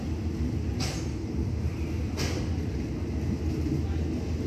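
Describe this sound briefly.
Passenger coaches of a departing train rolling past along the platform: a steady low rumble of wheels on rail.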